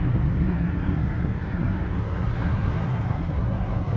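Steady drone of distant highway traffic with a hiss of rain falling on the lake.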